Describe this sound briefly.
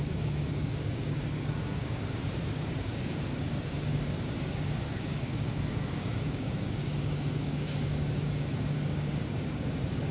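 Steady factory machinery noise from a stainless steel tube production line.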